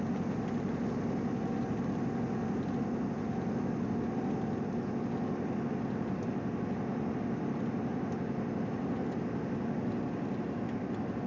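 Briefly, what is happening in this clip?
Cabin sound of a 2010 MCI D4500CL coach cruising at highway speed: the rear-mounted Cummins ISM diesel engine drones steadily under load, mixed with tyre and road noise from the wet pavement.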